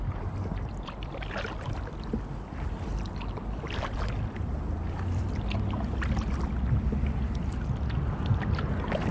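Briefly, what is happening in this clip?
Kayak paddle strokes in calm water: the blade dips and pulls through.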